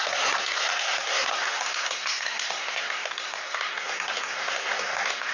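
A small audience applauding, separate claps distinct, starting suddenly and easing off slightly towards the end.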